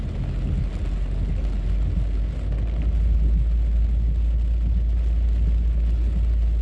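Inside a car driving through heavy rain: a low rumble of engine and road dominates, growing louder about three seconds in, over a steady hiss of rain and water on the windshield.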